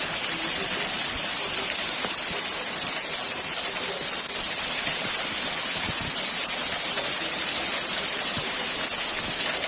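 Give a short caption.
Heavy downpour of rain hissing steadily.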